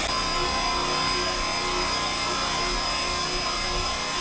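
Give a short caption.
Magnetic drill press with a large annular cutter boring through thick steel plate: the motor runs steadily under load with a high steady whine.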